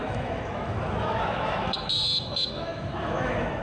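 A referee's whistle in the gym gives a short, high, shrill blast about two seconds in, broken into quick bursts and heard over the hall's court noise. It stops play for a held ball that is called a jump ball.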